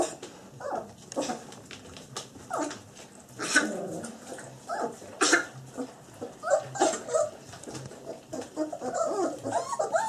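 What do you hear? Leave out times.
Black German Shepherd puppies, about three weeks old, whimpering and squeaking in many short whines that bend up and down in pitch, with the odd small growl.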